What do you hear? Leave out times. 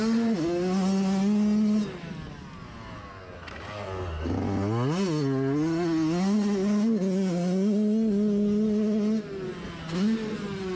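Yamaha YZ125X's 125cc two-stroke single-cylinder engine revving hard and falling off again several times as the dirt bike is ridden through bermed turns, the throttle opened out of each corner and chopped going into the next.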